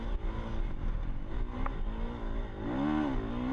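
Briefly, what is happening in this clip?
Dirt bike engine running under way, its pitch rising and falling over and over with the throttle.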